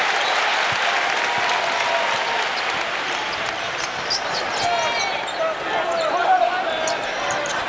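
Arena crowd noise during live basketball play, with a basketball being dribbled on the hardwood court and short sharp sounds of the play over the steady crowd.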